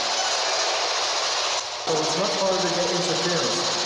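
SB11 spirit box sweeping through radio stations: a loud, choppy static hiss that drops out for a moment about halfway. After the drop a man's voice is heard over the static.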